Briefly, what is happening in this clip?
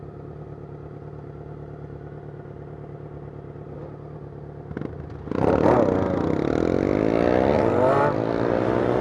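Motorcycle engine idling steadily while stopped.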